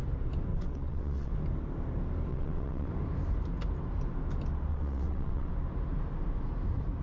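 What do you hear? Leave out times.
Cabin noise of a Range Rover Evoque 2.0 Si4 petrol SUV cruising at highway speed: a steady low drone of tyres on the road and the engine.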